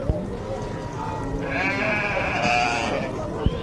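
A sheep bleating: one long, wavering bleat about two seconds in, over a murmur of voices.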